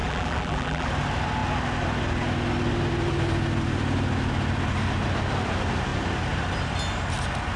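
A large engine running steadily with a low hum, growing louder toward the middle and easing off again after.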